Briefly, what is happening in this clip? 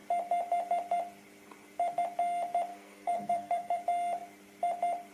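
Morse code from a shortwave amateur radio transceiver in CW mode on the 30 m band: a tone of about 700 Hz keyed on and off in dots and dashes, with a faint steady hum underneath.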